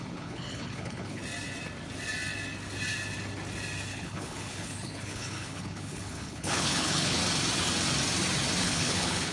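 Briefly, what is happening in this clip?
Popcorn packing machine running.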